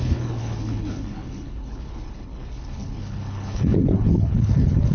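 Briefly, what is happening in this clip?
Car engine revving, the pitch falling back to a steady idle.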